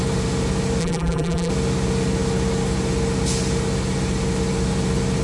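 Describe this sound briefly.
Semi truck's diesel engine idling steadily, a constant low hum with no change in speed.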